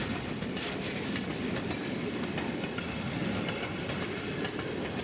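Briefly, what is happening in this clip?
060-EA electric locomotive sounding its horn in two blasts.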